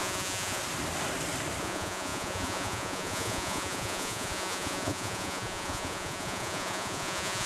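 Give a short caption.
Ocean surf breaking and washing over rocks, a continuous loud rush that swells and eases slowly with the waves.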